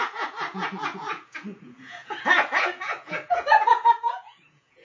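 A group of adults, a man and women, laughing heartily together in rapid ha-ha pulses. A first long run of laughter is followed by a second burst about two seconds in, and it dies away shortly before the end.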